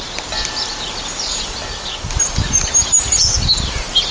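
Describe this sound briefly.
Small songbirds chirping: short, high chirps and twitters scattered throughout, over irregular low rumbling bursts.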